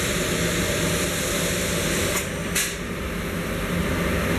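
Aggregate hopper spray gun and its compressed-air supply: a steady rush of air over a low machine hum, with two short blasts of hiss about two and a half seconds in as the gun is triggered.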